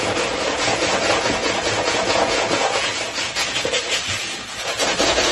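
Declaration Grooming B10 shaving brush working lather on a stubbled face: faint, rapid bristly rubbing strokes, easing briefly near the end.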